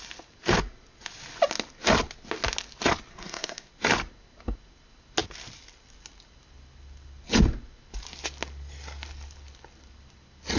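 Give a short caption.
Thick, airy inflatable slime being stretched, folded and pressed by hand, giving irregular sharp pops and crackles as trapped air is squeezed out of it.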